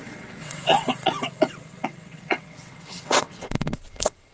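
A few short, sharp clicks and knocks over a faint steady hum, then a loud low rumble with a click near the end as a phone camera is handled and swung down.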